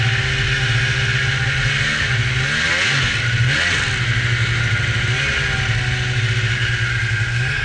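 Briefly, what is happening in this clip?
Polaris SKS 700 snowmobile's two-stroke twin engine running at a steady cruise under the rider.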